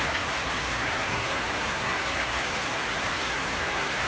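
Steady heavy rain falling.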